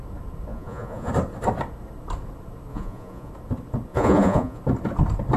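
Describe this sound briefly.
Unpacking noise from a cardboard shipping box: irregular scraping, tapping and rustling as hands dig into the box and lift out items in plastic bags.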